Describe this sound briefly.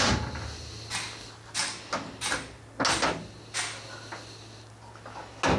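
Porsche 911 car door being worked by hand.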